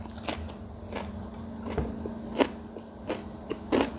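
Close-up chewing of a mouthful of fermented fish wrapped with raw chili and garlic, with a sharp crunch every half second to a second.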